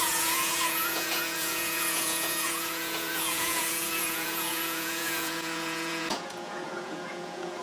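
Handheld electric angle grinder with a sanding disc running against wooden boards, a steady motor whine that wavers in pitch as it works. It cuts off suddenly about five and a half seconds in, leaving a quieter steady background.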